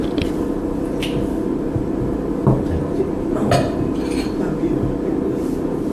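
A steady low hum, with a few light clicks and clinks scattered through it, the sharpest about one, two and a half, and three and a half seconds in.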